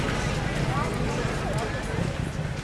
A group of krishnaites marching and chanting their regular Hare Krishna chant accompanied by drums and percussion. I walk a circle around the gathering before they march away towards Vilnius street. Recorded with ZOOM H5.
Kauno apskritis, Lietuva, 21 March 2020, 15:00